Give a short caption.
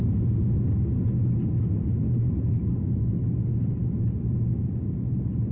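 Boeing 767 jet engines heard from inside the cabin.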